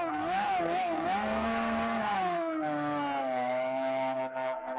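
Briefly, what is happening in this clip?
Husqvarna 562 XP two-stroke chainsaw run at high revs through a timber block, its pitch repeatedly sagging and recovering as the chain bites into the cut.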